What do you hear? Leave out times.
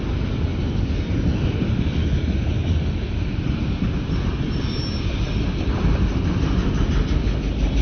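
Freight train's autorack cars rolling past: a steady rumble of steel wheels on the rails, with faint high wheel squeals now and then.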